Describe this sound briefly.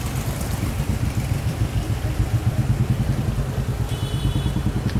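Road traffic standing in a jam: car and motorcycle engines idling close by, with a steady low pulsing engine note.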